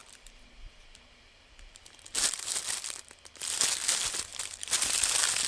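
Packaging crinkling and rustling as a camera lens is taken out of its wrapping: a few light clicks at first, then steady crinkling from about two seconds in, louder from about three and a half seconds in.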